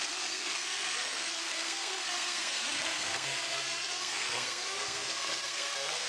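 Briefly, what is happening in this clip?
Several 1/8-scale nitro RC truggies racing together. Their small two-stroke glow-fuel engines rev up and down in overlapping whines that rise and fall without a break.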